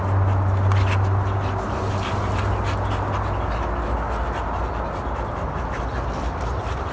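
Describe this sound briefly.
Puppies growling and panting as they tug at a hanging rope toy.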